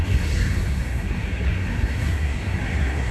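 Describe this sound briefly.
Herzog ballast hopper cars of a freight train rolling past close by: a steady, loud low rumble of steel wheels on the rails.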